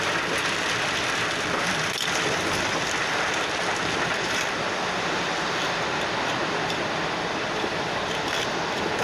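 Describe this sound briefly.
Car driving through heavy rain on a flooded road, heard from inside the cabin: a steady rush of rain and tyre spray, broken by a few sharp clicks.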